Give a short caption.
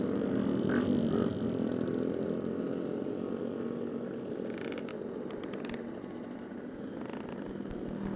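Two-stroke motorcycle engines, Yamaha RX-King type, idling and being revved among a group of bikes.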